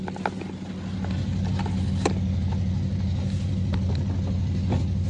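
A steady low hum from an idling engine, getting a little louder about a second in, with a few light clicks and taps of metal parts being handled.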